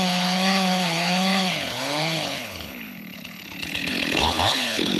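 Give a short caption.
Stihl two-stroke chainsaw bucking logs: the engine revs up to full throttle for each cut and drops back toward idle between cuts, several times over. During the longest cut the high pitch wavers as the chain bites into the wood.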